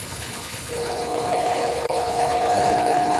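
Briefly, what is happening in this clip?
Distant locomotive air horn.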